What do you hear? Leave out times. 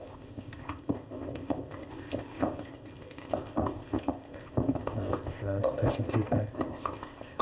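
Chicken pieces being stirred into a thick marinade of curd, spices and cornflour in a bowl, with many short, irregular clicks.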